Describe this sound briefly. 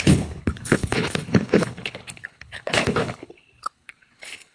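Miniature dachshund puppy digging and nosing into the blankets of its crate bed, making scratchy, crunchy rustling of fabric in irregular bursts with sharp little clicks.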